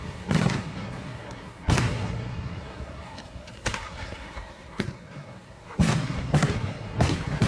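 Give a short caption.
Aerial fireworks bursting in a rapid, irregular run of sharp bangs.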